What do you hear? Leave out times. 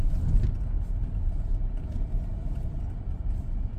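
SsangYong Rexton Sports pickup being driven, a steady low rumble of engine and running gear with a faint constant hum and occasional light ticks.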